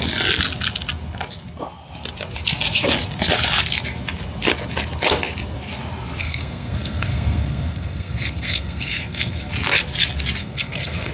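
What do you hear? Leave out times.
Gloved hands wrapping and squeezing wet fiber-reinforced resin tape around a tool handle: irregular sticky peeling and crinkling.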